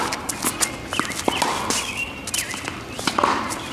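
Tennis ball being struck by rackets and bouncing on a hard court during a baseline rally: several sharp pops, the loudest about one and a half seconds in.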